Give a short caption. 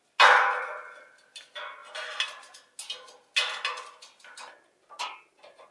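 A string of irregular knocks and clanks, each ringing briefly before it fades.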